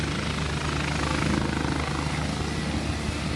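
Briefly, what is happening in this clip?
Police helicopter lifting off: its turbine engine hum and the beat of its rotor run steadily.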